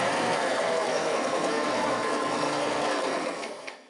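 Sears Kenmore 158 series sewing machine running at speed, its 1.2 amp motor driving a zigzag stitch through four layers of denim. It slows and stops about three and a half seconds in.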